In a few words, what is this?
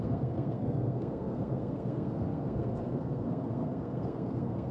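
car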